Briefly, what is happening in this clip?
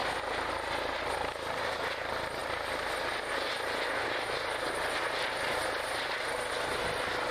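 Airbus EC135 twin-turbine air-ambulance helicopter hovering and descending on approach.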